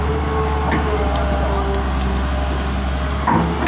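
Kobelco SK200 hydraulic excavator's diesel engine running steadily under load. Near the end come a few sharp knocks as the bucket digs at a tree stump.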